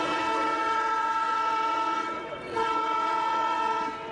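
Train horn giving the departure signal as the train is flagged off: a steady blast of several tones at once, a short break about two and a half seconds in, then a second blast that stops shortly before the end.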